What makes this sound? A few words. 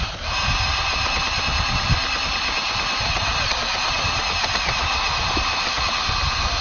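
RC motor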